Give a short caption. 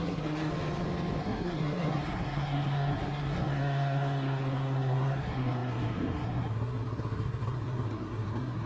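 Snowmobile engine running steadily under way on a groomed trail, heard from aboard the moving sled, its pitch wavering slightly with the throttle.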